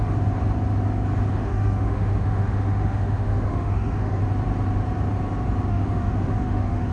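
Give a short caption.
Car driving at a steady speed: an even, unbroken low drone of engine and road noise.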